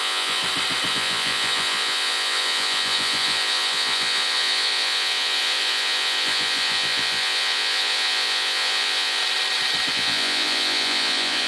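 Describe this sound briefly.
Old 7.2-volt cordless drill running continuously under load, turning a trolling-motor prop on a length of all-thread to push a kayak: a steady motor whine with the prop churning the water.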